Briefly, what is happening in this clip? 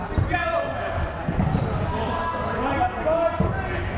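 Dodgeballs thudding on a wooden sports-hall floor, a few sharp hits standing out, among many players shouting and chattering in a large echoing hall.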